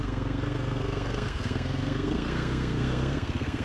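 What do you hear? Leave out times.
KTM enduro dirt bike engine running hard over rough trail.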